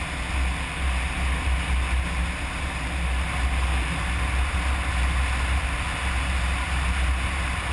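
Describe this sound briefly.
Kawasaki KLR 650 single-cylinder dual-sport motorcycle running steadily at road speed, mixed with wind rushing and buffeting over the bike-mounted camera's microphone.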